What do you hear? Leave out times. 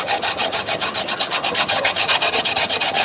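Sandpaper wet with WD-40 rubbed by hand over a Ford Mondeo cylinder block deck in quick, even back-and-forth strokes, a steady gritty scraping. It is scrubbing off the rubber coating left by the old head gasket to prepare the deck for the cylinder head.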